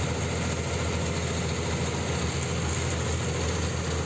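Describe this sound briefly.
Truck engine running steadily at cruising speed, heard from inside the cab as a deep, even drone mixed with road noise.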